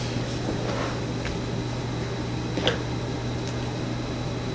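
Large cardboard box being handled and stood on end on a table, with a short knock about three seconds in and a few lighter scuffs, over a steady low hum.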